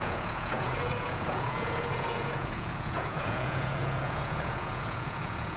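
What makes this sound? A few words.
diesel truck engine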